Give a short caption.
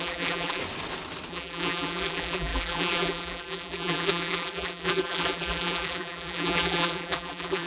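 Tissue paper and plastic wrapping rustling and crinkling in irregular bursts as it is handled.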